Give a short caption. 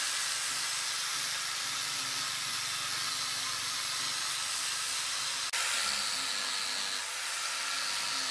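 Electric angle grinder with a sanding disc running and sanding bare wood: a steady motor whine under a loud hiss of the abrasive on the wood, with a few sudden shifts in the sanding noise.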